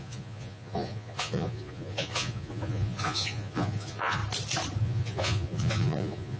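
Irregular small clicks, taps and rustles of hands handling multimeter test leads and cables on a workbench, over a low steady hum.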